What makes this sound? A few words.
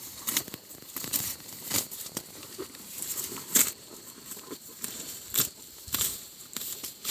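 water buffalo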